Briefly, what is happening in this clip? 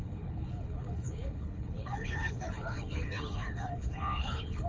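Cabin sound of a Sydney Metro train running at speed on an elevated track: a steady low rumble.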